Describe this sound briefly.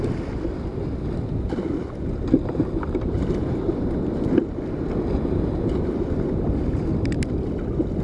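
Steady wind rumble on the microphone mixed with water sloshing and paddle strokes splashing as a kayak is paddled in through the surf.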